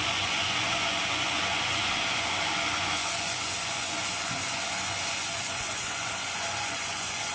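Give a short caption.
A vertical band sawmill running and ripping a plank of coconut palm wood, a steady loud sawing noise.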